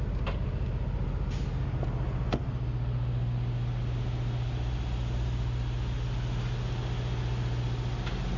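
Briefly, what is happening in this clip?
Semi-truck diesel engine idling steadily with a deep, even hum.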